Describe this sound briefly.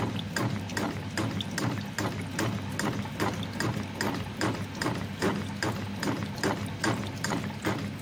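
A keyway being broached into a pulley bore on a Goodway 1640 lathe.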